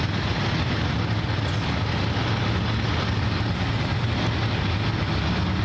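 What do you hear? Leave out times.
Drag-racing Chevrolet Nova V8s idling loudly and steadily at the starting line.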